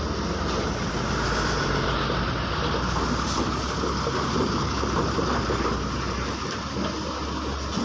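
Diesel truck engines running close by as loaded trucks roll over a ferry's steel loading ramp, a steady, heavy rumble with a low engine drone underneath.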